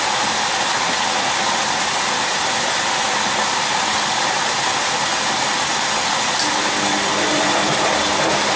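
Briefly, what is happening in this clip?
Bosch Exxcel WFO2464 front-loading washing machine filling for its first rinse: a steady hiss of water running in through the fill valve and down the door.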